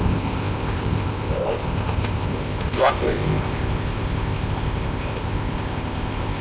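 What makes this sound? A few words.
car horn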